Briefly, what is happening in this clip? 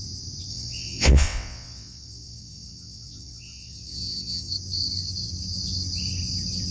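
Rifle shots from a .22 LR bolt-action rifle firing Eley Contact ammunition.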